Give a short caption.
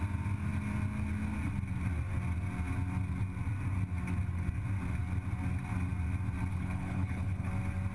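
Race car engine heard from inside the cabin, held at high revs with a steady note for long stretches. The pitch dips briefly and climbs back a few times.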